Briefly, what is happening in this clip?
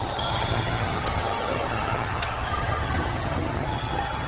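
Badminton rally on an indoor court: a few sharp hits of rackets on the shuttlecock, with short high squeaks of sports shoes on the court floor in between, in a large hall.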